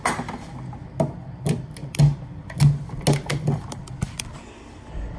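Irregular clicks and knocks, about a dozen over four seconds, from handling a canister vacuum cleaner and its hose wand while its motor is still off.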